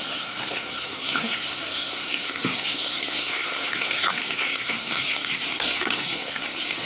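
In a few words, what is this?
outdoor ambience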